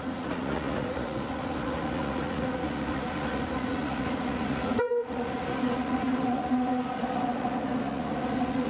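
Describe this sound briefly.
A consist of three G&W diesel-electric locomotives running light, their engines giving a steady humming drone with clatter from the wheels, growing louder as they come close and pass.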